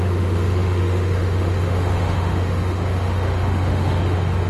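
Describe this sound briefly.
A KiHa 183 series diesel railcar standing at the platform, its diesel running with a steady hum.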